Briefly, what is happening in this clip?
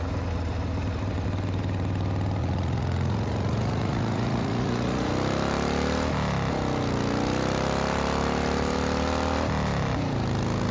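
A motor vehicle engine running on the road, its pitch dipping and climbing back up several times as the revs change.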